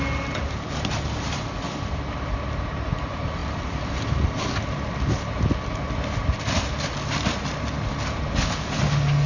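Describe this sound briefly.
Roy Strom EZ Pack Goliath rear-loader garbage truck's engine running steadily.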